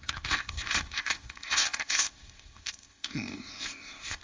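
A wooden ramrod working down the barrel of a flintlock long rifle, ramming a .50 caliber ball home onto the powder charge: a run of sharp clicks and knocks with scraping in the first two seconds, then a pause and a few more clicks near the end.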